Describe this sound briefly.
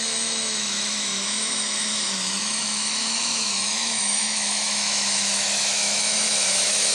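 Turbocharged diesel engine of a John Deere Super Stock pulling tractor running flat out under load as it pulls the sled.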